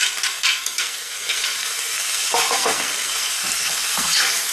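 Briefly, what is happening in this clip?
Squid rings sizzling as they hit a hot oiled wok.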